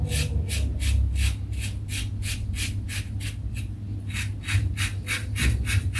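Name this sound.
safety razor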